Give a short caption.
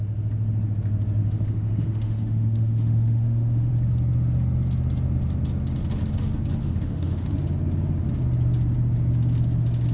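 Old farm pickup's engine running under way, heard from inside the cab.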